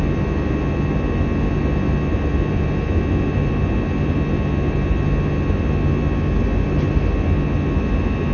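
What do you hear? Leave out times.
Airliner cabin noise in flight: a steady, loud rumble of engines and airflow with several steady high-pitched tones over it, unchanging throughout.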